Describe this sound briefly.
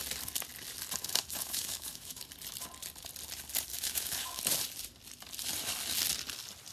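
Plastic packaging crinkling and rustling as a Blu-ray case is handled, a continuous crackle of many small clicks.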